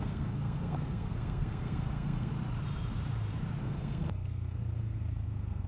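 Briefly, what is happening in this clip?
TVS Apache RTR 200 4V's single-cylinder engine running under way, with wind and tyre noise over a rough gravel road.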